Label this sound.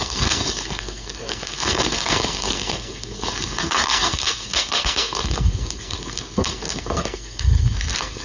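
bubble wrap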